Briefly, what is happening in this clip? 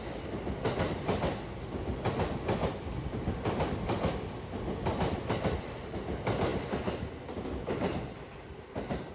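E261 series Saphir Odoriko electric limited express passing through a station, its wheels clattering over the rail joints. A rumble builds as it nears.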